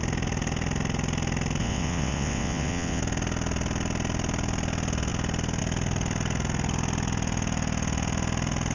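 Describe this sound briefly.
Pneumatic jackhammer hammering steadily into concrete between saw cuts, a loud, rapid, unbroken chatter of blows that runs without pause.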